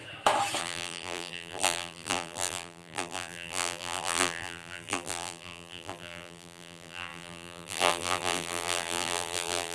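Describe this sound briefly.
Metal spatula scraping and clicking against a pan as it stirs an egg mixture frying in oil, with a sizzle underneath.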